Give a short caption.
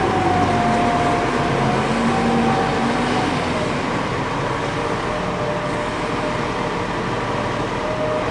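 Diesel engine of a top lifter container handler running under load.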